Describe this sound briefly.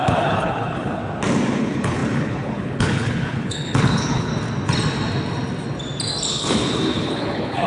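A basketball being dribbled on a sports-hall court, the bounces echoing in the large hall, with short high squeaks from players' shoes on the floor and voices calling during live play.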